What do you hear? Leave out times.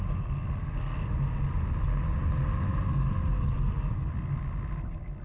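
Heavy wind buffeting on a fast-moving camera's microphone, with a low road rumble, while following a downhill longboarder.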